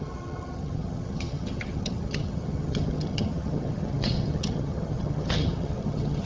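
A series of about ten light, sharp clicks and taps, irregularly spaced, as a white folding cane's sections are handled and straightened.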